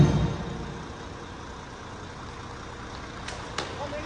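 A military band's last drum beat just after the start, ringing out, then the steady low rumble of city street traffic. Two sharp clicks come near the end.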